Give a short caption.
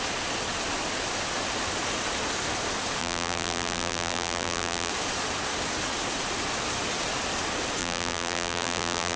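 Heavy rain pouring down steadily: an even, dense hiss that does not let up.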